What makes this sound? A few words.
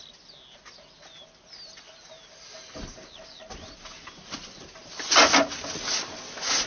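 birds, knocks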